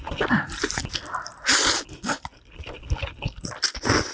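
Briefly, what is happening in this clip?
Close-miked ASMR eating: spicy ramen noodles slurped and chewed, with wet chewing and crunchy bites coming irregularly throughout.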